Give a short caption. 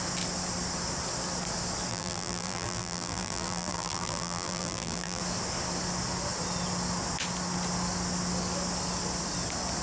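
Steady drone of crickets and other insects with a low hum underneath, broken a few times by sharp snaps and crackles from the twigs of a small kindling fire as it is fed and catches.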